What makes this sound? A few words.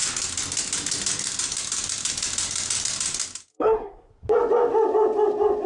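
rattle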